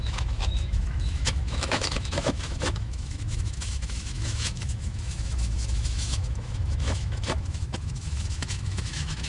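Thin disposable gloves being pulled onto the hands: irregular crinkling, rustling and snapping of the thin glove material.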